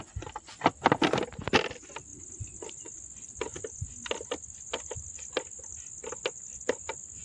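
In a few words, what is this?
headlight visor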